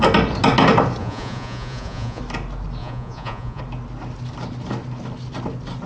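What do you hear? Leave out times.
Metal clinks and rattles of a lawn tractor's track rod end and steering arm being handled and refitted.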